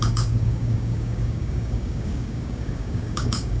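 Two pairs of faint, sharp computer mouse clicks, one just after the start and one about three and a half seconds in, against near-silent room tone.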